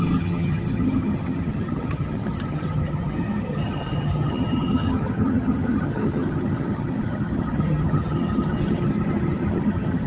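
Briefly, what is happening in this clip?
Steady car engine and tyre noise heard from inside the cabin while driving in traffic.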